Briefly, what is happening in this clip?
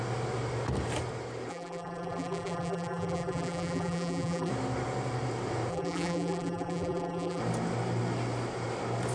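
Steady low mechanical hum of a large commercial smoker running.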